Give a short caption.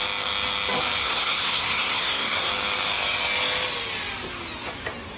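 Dremel rotary tool with a cutting disc cutting through the acrylic canopy of a Van's RV-8, a high-pitched whine.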